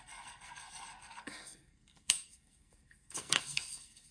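A pen scratching on paper as a circle on a printed sheet is coloured in, for about a second and a half, then a single sharp click about halfway through and a brief rustle of paper near the end.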